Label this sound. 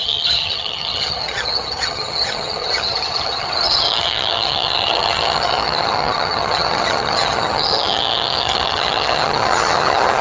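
insect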